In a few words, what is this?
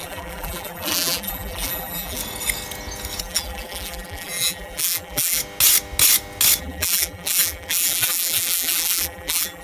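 wire brush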